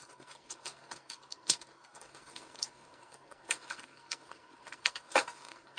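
Scattered clicks and taps of a plastic LED third brake light assembly being handled and fitted into the cab roof of a 2008 Ford F-150, with one sharp click about one and a half seconds in.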